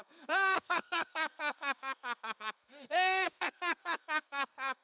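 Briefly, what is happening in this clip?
A man laughing loudly into a handheld microphone in deliberate laughter-yoga laughter.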